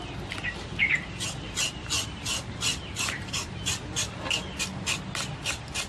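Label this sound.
knife scraping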